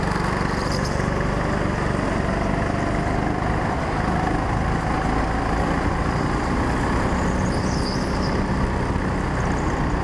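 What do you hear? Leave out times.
A go-kart's small petrol engine heard from on board, its pitch rising and falling as the driver accelerates and lifts through the corners.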